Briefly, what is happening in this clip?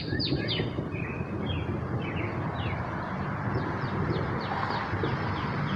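Songbirds chirping.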